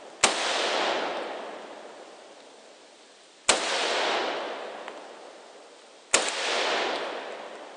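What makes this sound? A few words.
rifle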